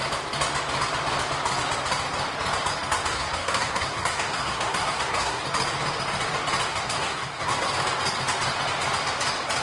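2005 Harley-Davidson Electra Glide's Twin Cam 88 V-twin engine idling steadily.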